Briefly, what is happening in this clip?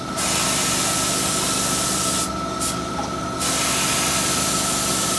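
Compressed-air spray gun spraying paint onto oil filter canisters.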